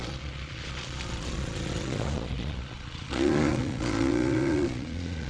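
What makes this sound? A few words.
dirt bike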